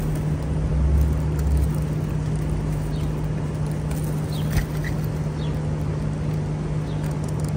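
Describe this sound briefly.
Rain pattering steadily over a steady low hum.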